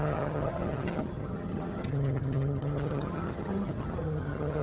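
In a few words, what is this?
car engine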